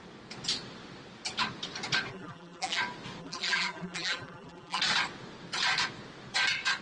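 Steel beer keg on a Glyde stair hand truck being lowered down a steel staircase tread by tread: a series of sharp metallic clanks with a brief ring, about one or two a second.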